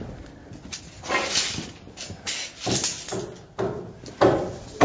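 Irregular series of knocks and clacks as steel rebar is handled and set into the plastic rebar clips of foam ICF blocks, each knock with a short fading tail.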